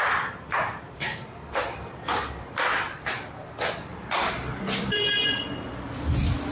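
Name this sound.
footsteps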